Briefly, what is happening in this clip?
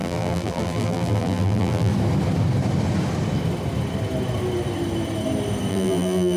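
A Class 455 electric multiple unit running close past on the rails: a loud, steady rumble of wheels on track.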